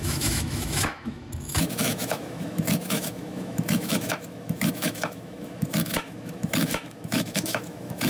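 White onion being chopped with a knife on a cutting board: a run of sharp, uneven knife strikes, about two or three a second, most of them from about one and a half seconds in.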